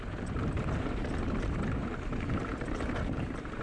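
Mondraker Level RR electric mountain bike riding down a loose gravel trail: the tyres keep up a steady rolling crunch, with many small clicks and rattles of stones and the bike, over wind noise on the microphone.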